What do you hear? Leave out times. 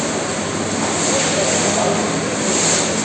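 Steady low hum and background noise with faint, indistinct voices.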